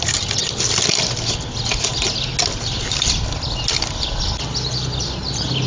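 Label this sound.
rooster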